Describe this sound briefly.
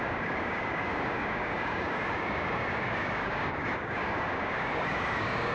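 Radio-controlled model aircraft's motor running steadily, heard from a camera mounted on the model, a high whine over rushing noise.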